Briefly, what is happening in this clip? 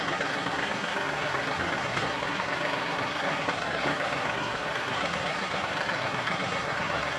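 John Deere 2038R compact tractor's three-cylinder diesel engine running steadily while the front loader is worked under load from the joystick.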